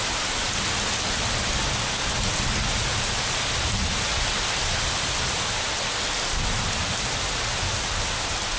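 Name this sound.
thunderstorm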